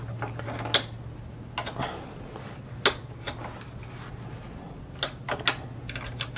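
Scattered sharp clicks and light knocks of bicycle parts and hand tools being handled during handlebar work, the loudest about one and three seconds in and a quick cluster a little after five seconds, over a faint steady hum.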